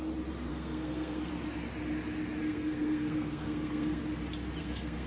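A motor running with a steady hum, a held mid-low pitch over a low rumble.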